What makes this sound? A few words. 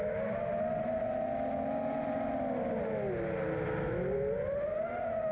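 drone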